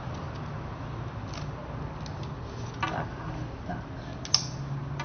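Scattered light clicks and clinks of small hard items being handled and set down on a baking tray beside a metal bowl, with one sharper click a little before four and a half seconds in, over a faint steady hum.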